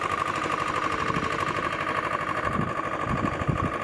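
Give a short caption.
Steady high-pitched engine whine of running flight-line machinery.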